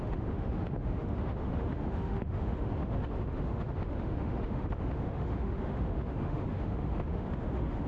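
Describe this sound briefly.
Steady rumble of tyre and wind noise from a car cruising at expressway speed.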